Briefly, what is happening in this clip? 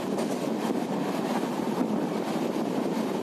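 Passenger train running at speed, a steady rumble of wheels on rail heard from a window seat, with wind across the microphone.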